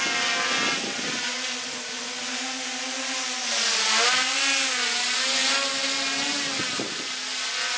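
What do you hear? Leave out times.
Traxxas Aton quadcopter's motors and propellers whining in flight.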